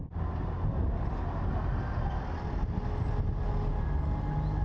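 Road traffic on a busy town street, heard from a moving bicycle: a steady low rumble of car engines and tyres.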